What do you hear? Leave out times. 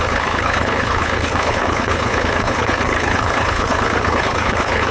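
David Brown tractor engine running steadily while it drives the hydraulics of a trailer-mounted log-loader crane, with a few faint knocks.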